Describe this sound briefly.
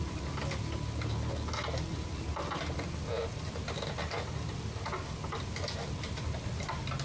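Irregular small clicks and taps of plastic parts being handled inside a partly disassembled Epson L210 inkjet printer, around its print-head carriage.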